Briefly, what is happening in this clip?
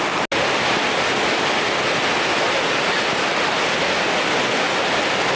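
Heavy storm surf breaking on the beach, with strong wind buffeting the microphone, making one steady loud rush of noise.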